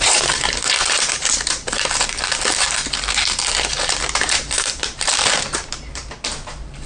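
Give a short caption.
Foil booster pack wrapper crinkling and tearing as it is opened by hand.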